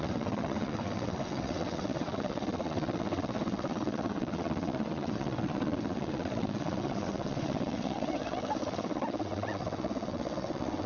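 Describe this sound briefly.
Military helicopter hovering low, its rotor and turbine engines running loud and steady.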